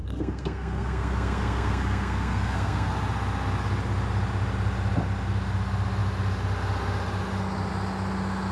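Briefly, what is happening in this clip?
Ship's engine-room diesel generator engines running: a loud, steady mechanical drone with a low hum underneath.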